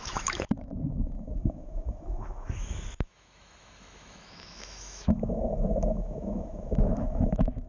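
Muffled underwater rumble and gurgling of a shallow stream, heard through an action camera held below the surface, with occasional sharp knocks. The treble drops away about half a second in as the camera goes under.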